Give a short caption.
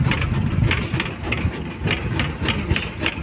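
Small fishing boat's engine idling, an even rapid beat that holds steady throughout.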